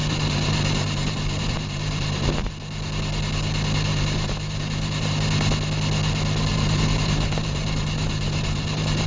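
Spirit box radio sweeping through steady static hiss over a low hum, heard inside a moving car. The hum drops away near the end.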